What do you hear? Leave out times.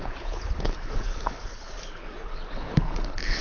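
Outdoor movement noise from a fly angler on a grassy riverbank: rustling and scattered soft knocks over a steady low rumble.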